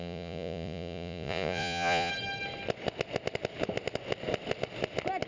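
An air horn gives one steady blast about one and a half seconds in, the signal that starts a paintball game. From about three seconds in, paintball markers fire rapid strings of pops, and players shout near the end.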